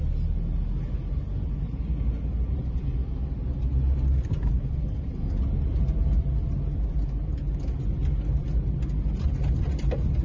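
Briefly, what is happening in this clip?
Car cabin noise while driving.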